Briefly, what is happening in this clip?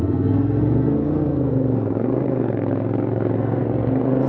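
Royal Enfield Interceptor 650's parallel-twin engine pulling uphill under way. The revs waver with the throttle.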